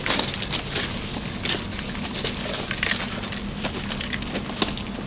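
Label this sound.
footsteps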